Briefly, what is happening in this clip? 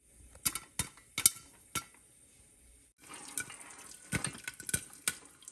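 Popcorn kernels popping in a covered pan with a crank-handled popcorn lid.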